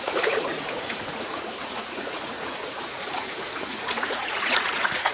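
Shallow stream flowing and trickling over a stony bed, with a few short, sharp sounds near the end.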